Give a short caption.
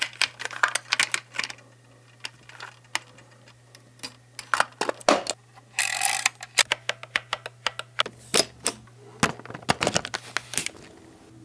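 Close-up handling of a 35 mm film camera: film being loaded and threaded onto the take-up spool, with irregular sharp mechanical clicks and scraping and rustling of the film and camera parts.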